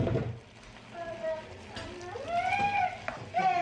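A brief clatter of kitchen handling at the start, then a high-pitched voice making drawn-out, rising-and-falling sounds, with a sharp click a little past three seconds in.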